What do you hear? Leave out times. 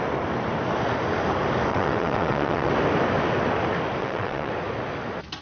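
Ocean surf washing onto a sandy beach.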